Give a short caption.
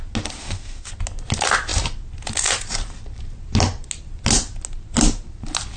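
A hand squeezing and kneading a thick slime.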